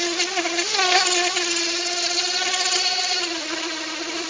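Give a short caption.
Cheap electric car polisher running with its buffing pad pressed against a plastic headlight lens: a steady buzzing hum whose pitch wavers a little under the pressure.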